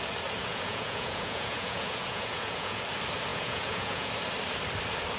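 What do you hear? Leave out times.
Heavy rain falling steadily.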